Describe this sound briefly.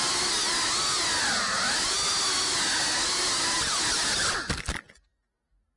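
FPV drone's brushless motors and propellers whining, the pitch rising and falling as the throttle changes.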